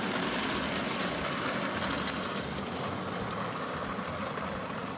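Hard plastic wheels of a ride-on toy train rolling over asphalt: a steady rumble that gets slightly quieter toward the end as the toy is pushed away.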